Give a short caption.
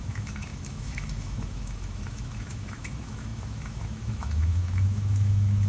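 A cat eating wet food from a stainless steel bowl.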